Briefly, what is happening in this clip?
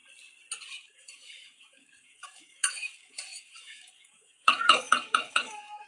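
A metal spatula scraping and tapping against a black kadai as cooked chicken and rice are layered and turned for biryani.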